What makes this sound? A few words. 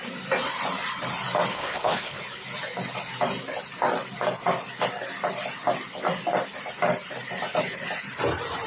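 frying pan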